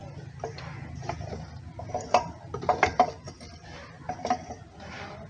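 Small metal and plastic parts clicking and knocking as a throttle body and its wiring connector are handled and positioned on the engine. The clicks are scattered, with a cluster about halfway through, over a low steady hum.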